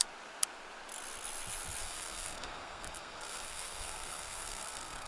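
Wind rushing over the microphone mixed with the wash of surf, a steady loud hiss with a few soft low thumps.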